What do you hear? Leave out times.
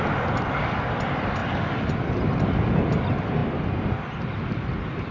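V/Line VLocity diesel multiple unit running away along the track, the drone of its diesel engines and the rumble of its wheels slowly fading as it draws into the distance.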